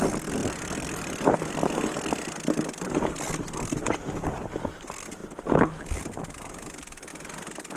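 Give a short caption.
Mountain bike riding over a rough, leaf-covered forest trail: a steady rush of tyre noise with frequent sharp knocks and rattles as the bike hits rocks and roots.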